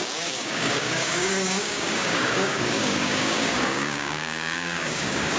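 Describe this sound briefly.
Several motocross dirt bike engines revving hard and dropping back as riders accelerate, jump and corner around the track.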